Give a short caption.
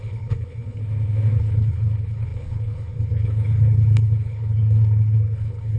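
Low, continuous rumble of a passenger ferry under way: engine drone mixed with wind buffeting the camera on the open deck.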